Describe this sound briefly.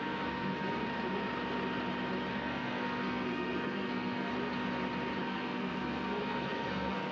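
Fire-brigade turntable ladder truck's engine running steadily at a constant speed, with a steady hum and a thin whine held throughout.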